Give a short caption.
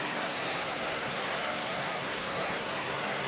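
Steady hubbub of a busy exhibition hall, with many voices blended into one even noise, as a model electric train runs past on its track.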